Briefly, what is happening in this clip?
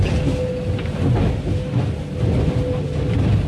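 Cabin noise inside an IMOCA racing yacht under sail: a low rumble from the hull moving through the sea.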